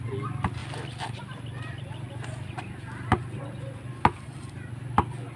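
Basketball dribbled low on a concrete road: sharp single bounces about a second apart, with a longer gap near the middle.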